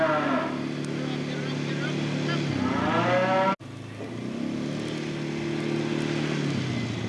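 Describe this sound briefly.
A four-wheeler's engine running steadily.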